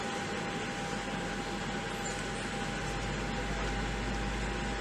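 Steady cabin noise inside a Boeing 737-700 on the ground: an even rush of air with a steady whine, and a low rumble that builds from about two seconds in.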